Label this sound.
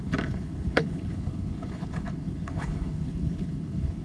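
hatchet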